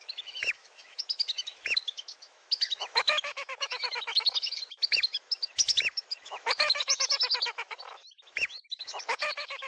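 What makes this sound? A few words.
whistling duck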